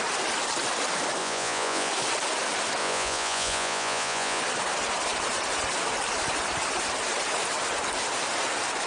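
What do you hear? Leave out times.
Shallow mountain stream running over rocks in a riffle, a steady, even water sound.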